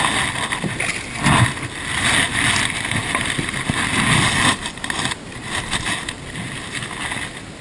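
A hooked largemouth bass splashing at the surface beside a small fishing boat as it is landed, over a steady wash of wind and water noise. There is a low knock about one and a half seconds in and a sharp click about three and a half seconds in, from handling the rod and boat.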